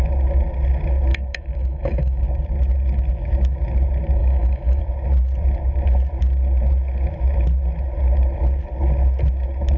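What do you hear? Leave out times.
Steady low rumble of a fat bike rolling over snow-covered lake ice, with wind on the microphone and a few brief clicks.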